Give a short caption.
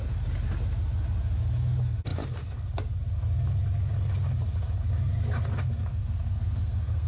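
Lifted 1990 Chevy half-ton Z71 truck's engine rumbling at low speed while crawling over rocks, its revs rising and falling in steps as the throttle is worked, with a few knocks and clatters from the tyres and rocks.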